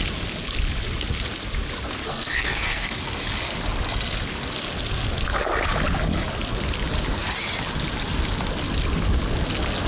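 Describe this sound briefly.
Wind rumbling on the microphone.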